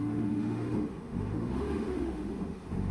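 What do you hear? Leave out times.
JCB backhoe loader's diesel engine running steadily under load while the front bucket works the soil.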